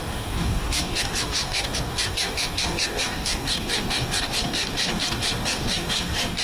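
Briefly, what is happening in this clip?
Hand ratchet tightening the rear brake caliper mounting bolt on a Harley-Davidson Street Glide. A few scattered clicks come first.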